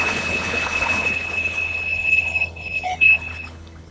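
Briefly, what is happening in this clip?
A carp bite alarm holding one continuous high tone, the sign of a fish taking line on a run, over loud splashing as the angler wades out through the water to the rod.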